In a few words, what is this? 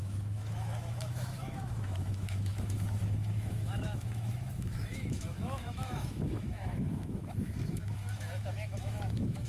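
horse hooves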